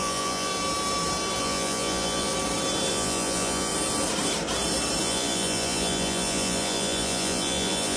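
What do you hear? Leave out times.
Small electric hydraulic pump of a scale RC hydraulic excavator arm running steadily with a whine while the arm's hydraulic cylinders move.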